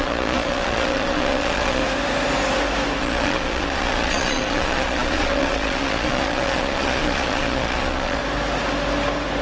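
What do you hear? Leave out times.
Diesel engines of a CrossCountry Class 170 Turbostar multiple unit running as it moves slowly along the platform, a steady drone with two held tones.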